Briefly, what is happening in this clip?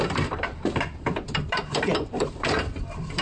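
Front shock absorber strut and coil spring being worked out of the wheel arch by hand: a string of irregular metallic clicks, knocks and scrapes.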